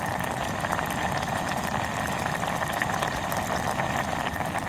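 A meal boiling in a collapsible silicone camping pot on a gas stove: steady bubbling and fine popping over the hiss of the burner.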